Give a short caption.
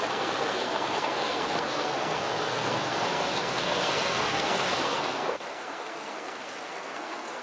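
Rushing, splashing muddy river water surging around a Range Rover L405 as it wades through a fast-flowing river. The steady rush changes abruptly in level and tone several times.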